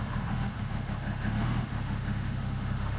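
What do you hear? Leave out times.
Toyota Land Cruiser 80 off-road vehicle's engine running at low speed as it eases forward into deep mud ruts.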